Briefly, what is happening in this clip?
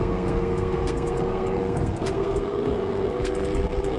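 Suzuki Raider 150 Fi's single-cylinder engine running under way over a steady rushing noise.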